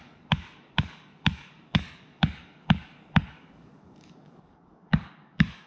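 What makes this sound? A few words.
hammer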